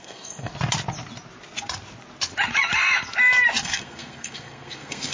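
A rooster crowing, a loud two-part call about two seconds in, after a couple of sharp knocks.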